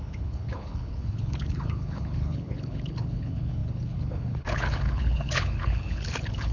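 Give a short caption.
A knock.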